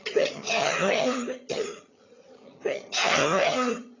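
A person coughing in two harsh bouts, one starting just after the start and another about three seconds in, with a short quieter pause between them.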